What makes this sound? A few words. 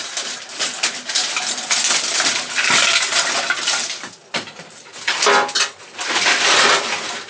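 brushwood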